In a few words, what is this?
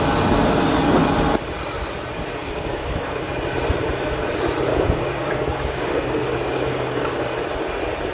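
ambient noise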